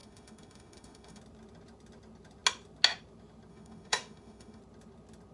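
A metal spoon clinks sharply against the cookware three times, two close together about two and a half seconds in and one more about a second later, each with a short ring. Under it is a faint steady hum.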